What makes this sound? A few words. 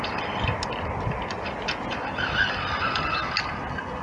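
wind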